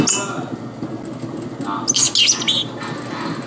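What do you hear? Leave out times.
Parrotlet chirping in three short bursts of high chirps.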